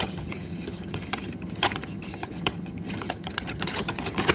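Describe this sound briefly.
A sheet of origami paper crinkling and rustling as it is handled, folded and creased by hand, with many small irregular crackles.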